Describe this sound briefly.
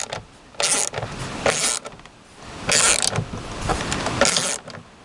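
Socket ratchet clicking in short bursts as it is swung back and forth, tightening the mounting nut of a car's door mirror.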